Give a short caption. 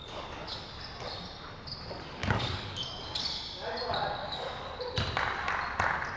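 A basketball bouncing on a wooden court in a large sports hall, in irregular thumps, with players' voices calling out between them.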